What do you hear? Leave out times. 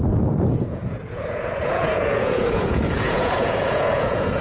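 Electric brushless motor of an Arrma Outcast 8S 1/5-scale RC truck whining up and down in pitch several times as it accelerates and lets off. The tyres churn and throw up sand, and there is wind rumble on the microphone.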